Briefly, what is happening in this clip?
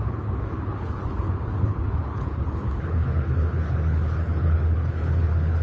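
Steady low rumble of city road traffic.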